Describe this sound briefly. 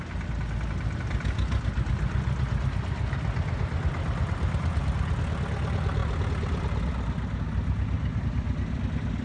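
Column of vintage tractors driving past one after another, their engines running with a low, pulsing beat that swells as each nearer tractor goes by.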